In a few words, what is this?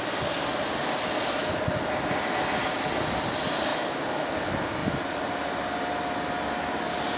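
room noise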